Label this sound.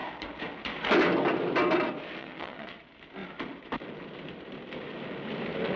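running water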